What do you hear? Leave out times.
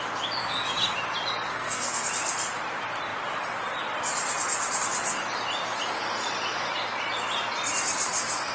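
Thrush calling in a tree: a run of short, quick chirping notes, repeated in a string, with fainter scattered notes later.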